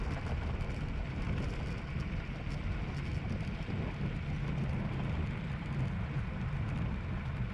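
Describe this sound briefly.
Steady low rumble of the 1948 Vincent motorcycle rolling slowly across the dry lakebed, with wind buffeting the handlebar camera's microphone.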